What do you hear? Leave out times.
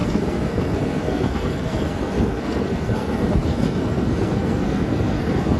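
ALCO WDG3A diesel locomotive, a 16-cylinder ALCO 251 engine, running steadily under power while hauling its train, with wheel-on-rail noise underneath.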